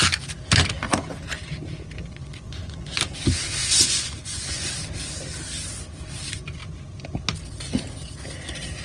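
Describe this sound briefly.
Paper rustling and rubbing as a sheet of patterned paper is slid into place on a cardstock card base and smoothed down by hand.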